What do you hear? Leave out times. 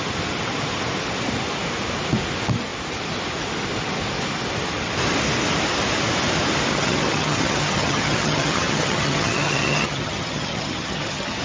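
Steady rushing of a river, with a few light clinks and knocks of cooking utensils now and then.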